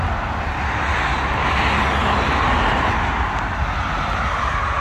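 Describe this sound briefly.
Road traffic: cars passing one after another, each a swelling and fading tyre-and-engine rush over a steady low rumble.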